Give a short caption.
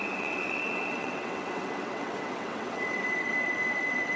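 E5 series Shinkansen train standing at the platform, its onboard equipment giving a steady rushing hum.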